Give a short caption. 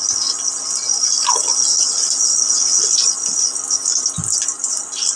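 A spoonful of ghee melting in hot oil in a pan, giving a soft, steady sizzle with scattered small crackles.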